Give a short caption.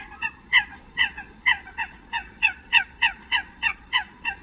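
Eurasian coots calling.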